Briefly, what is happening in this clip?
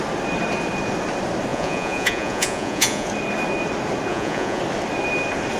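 Loud, steady roar of a busy station-front crossing, with a thin high squeal coming and going.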